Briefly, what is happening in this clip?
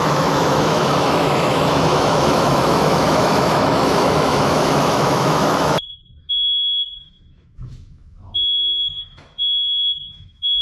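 Handheld gas torch hissing steadily as its flame chars wood boards.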